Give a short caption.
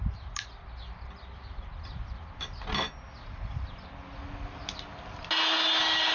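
Light handling clicks and knocks.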